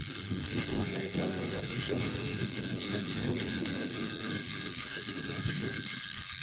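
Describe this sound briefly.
Spinning reel being cranked steadily, its gears whirring with a fast, fine ticking, as a hooked fish is wound in on a bent feeder rod.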